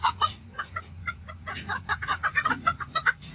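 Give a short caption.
Vietnamese bantam chickens clucking in a quick, steady chatter.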